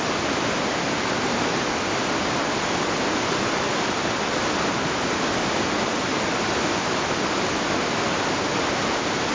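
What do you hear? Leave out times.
Cleddau River rushing and splashing over rocks in shallow rapids: a loud, steady rush of water with a hissy, high edge.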